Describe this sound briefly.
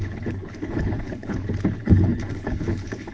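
Water sloshing and slapping against the hull of a Hobie pedal-drive kayak under way, in uneven surges over a constant low rumble.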